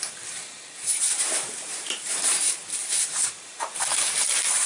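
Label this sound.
grill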